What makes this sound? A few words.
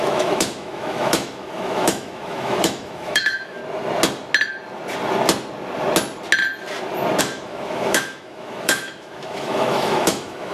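forging hammer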